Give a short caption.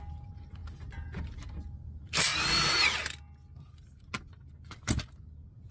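Scattered clinks of tools and parts at a car's front suspension.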